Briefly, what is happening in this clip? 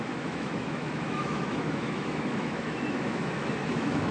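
Steady road noise heard from inside a moving car's cabin: tyre rumble and an even engine hum, with no sudden events.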